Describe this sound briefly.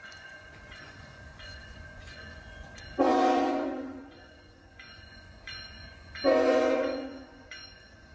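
Diesel locomotive air horn sounding three chord blasts at a level crossing, the last one longer.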